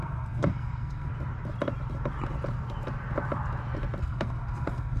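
Hardware being handled against a plastic kayak hull: one sharp knock about three-quarters of half a second in, then lighter, scattered clicks and taps, over a steady low hum.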